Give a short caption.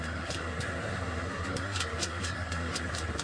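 A vehicle's engine running steadily as it drives over a rough, rubble-strewn road, heard from inside the vehicle, with scattered clicks and rattles.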